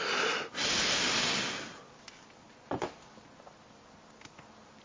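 A rushing hiss lasting about a second, then a sharp double knock about three seconds in as the plastic battery and receiver box is set down on the countertop, followed by a few faint ticks.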